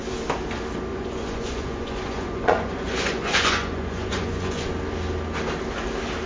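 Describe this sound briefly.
Foam packaging inserts and the printer's box being handled: scattered rubbing and scraping, with a couple of small clicks.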